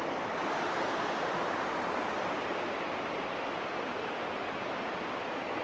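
Steady rush of a small waterfall and shallow creek water cascading over rock ledges.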